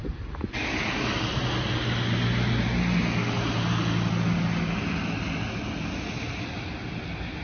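A car drives past on a wet, slushy road: tyres hissing through the slush over a low engine hum. The sound swells to a peak and fades over a few seconds, with wind noise on the microphone.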